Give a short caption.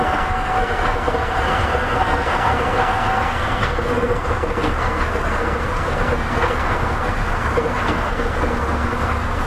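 Seibu 8500 series Leo Liner, a rubber-tyred automated guideway train with Hitachi IGBT-VVVF drive, running along the line.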